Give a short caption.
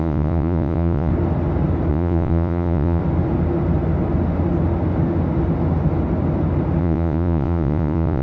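Steady cabin noise of a Boeing 737 in flight, heard from a window seat beside the engine: an even drone of engine and rushing air, heaviest in the low range.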